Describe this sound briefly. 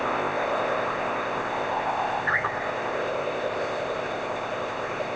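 Mountain stream flowing: a steady rushing of water.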